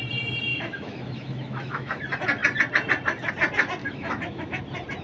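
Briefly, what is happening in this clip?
Chickens clucking.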